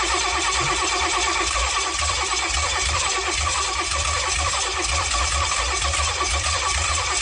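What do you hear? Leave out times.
Rebuilt Mercedes M127 inline-six turning over on its starter during a first start attempt after the rebuild: two short spells of cranking with pauses between.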